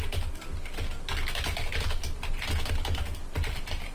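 Fast typing on a computer keyboard: a quick, uneven run of key clicks.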